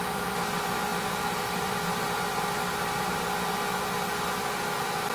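Steady machine-like hum with several steady tones over a soft hiss, unchanging throughout.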